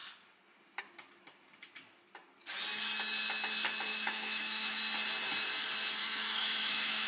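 Small cordless electric screwdriver with a short burst at the start and a few light clicks, then running steadily for about six seconds from about two and a half seconds in as it tries to drive a screw through an acrylic shelf into the wall. The screw won't go in, which she suspects is because the wall is too thick.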